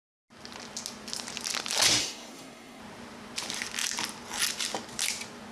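Scissors snipping open a plastic bag of fresh rice noodles, the plastic crinkling and crackling as it is handled. The sounds start about half a second in, with a sharp loud snap about one and a half seconds in and a few more crinkles and snips after.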